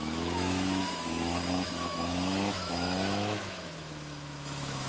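Off-road jeep's engine revving hard as it spins its tyres in deep mud, stuck. The revs climb twice and then fall away near the end, with a higher whine rising and falling alongside.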